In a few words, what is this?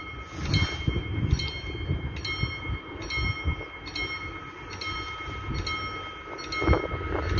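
level crossing bell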